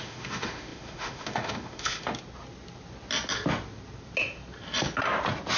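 Light, scattered clicks and taps of a small screwdriver taking screws out of a laptop's plastic bottom case, with hands knocking and shifting the case, and a brief metallic clink about four seconds in.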